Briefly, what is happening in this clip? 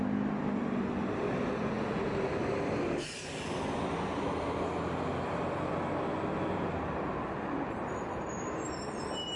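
City transit buses running and pulling through a bus station, their engines and tyres making a steady, dense noise.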